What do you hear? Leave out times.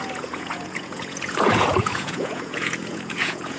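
Stream water trickling and flowing steadily.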